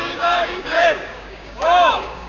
vienna, stephansplatz, solidaritäts kundgebung - wien, stephansplatz, solidaritäts kundgebung
cityscapes, recorded summer 2007, nearfield stereo recordings
international city scapes - social ambiences and topographic field recordings